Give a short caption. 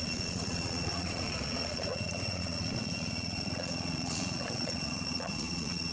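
Outdoor ambience: a steady, high-pitched insect drone holds one pitch throughout over a low rumble.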